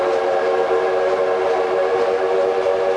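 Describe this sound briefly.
Train wheels clattering over rail joints, heard from an open observation car, under a steady low hum.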